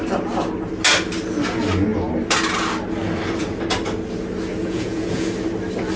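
Shop room tone with a steady low hum and faint voices, broken by one sharp clack about a second in, a short rustle around the middle and a few light clicks, the sounds of things being handled.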